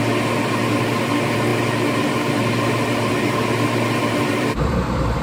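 Steady background hum with hiss, like a fan or appliance running in a small room. The lowest part of the hum changes about four and a half seconds in.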